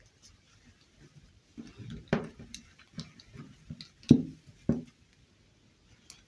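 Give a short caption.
Plastic fashion dolls being handled and their satin dresses adjusted by hand: scattered small clicks, rustles and knocks.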